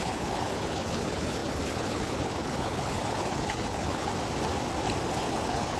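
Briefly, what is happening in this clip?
Fast, turbulent rocky river rushing steadily over rocks, with a few faint ticks.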